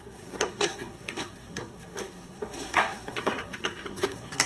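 Scattered clicks and knocks of a refrigerant gauge-set hose fitting being screwed onto a plastic venturi air vacuum pump, the loudest knock about three seconds in, over a faint steady hum.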